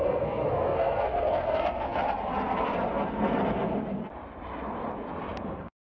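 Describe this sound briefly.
Jet roar of MiG-29 fighters' twin turbofan engines as they manoeuvre overhead.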